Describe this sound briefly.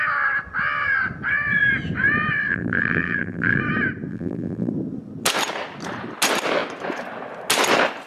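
Crow caws in quick runs.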